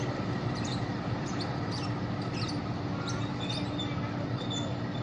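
CC 201 diesel-electric locomotive's engine running with a steady low hum. Birds chirp briefly now and then.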